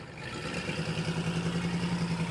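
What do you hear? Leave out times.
Ford pickup truck's engine running under load as it backs a seaplane on a float cradle down a launch ramp, its pitch stepping up and down with the throttle several times.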